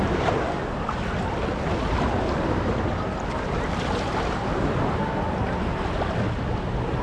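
Wave-pool water sloshing and lapping close to the microphone, under a steady rumble of wind on the microphone.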